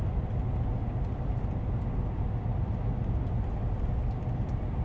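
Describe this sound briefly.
Inside the cab of a moving DAF CF 450 truck: the steady low rumble of its six-cylinder diesel engine mixed with road noise.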